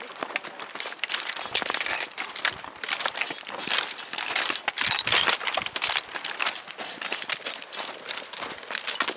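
Hiking boots crunching and scraping on loose, flat shale scree, the rock chips clacking against each other with every step in an irregular run of sharp clicks.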